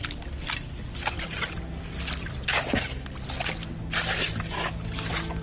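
A steel spade digging in wet mud: irregular wet squelches and splashes as the blade cuts into the waterlogged mud and lifts it out, the strongest about two and a half seconds in.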